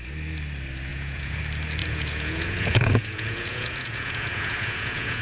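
Honda CBR1000RR's inline-four engine pulling away, its note rising, with a short loud burst about two and a half seconds in before it rises again. Under it a hiss of wet tyres, rain and wind builds.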